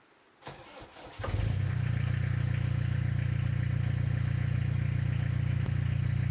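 Iveco Daily van's engine starting about one and a half seconds in, catching at once, then running at a steady idle through its freshly tack-welded custom exhaust with a new, shorter silencer.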